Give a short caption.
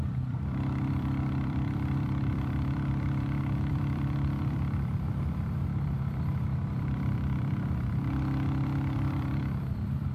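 Royal Enfield Classic 350 Reborn's single-cylinder engine running steadily at road speed.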